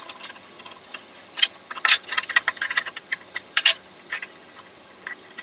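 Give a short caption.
Combination wrenches, bolts and aluminium plates clinking and knocking on a workbench as the pieces are handled and set down, in irregular bursts with quiet gaps and a few sharp single knocks.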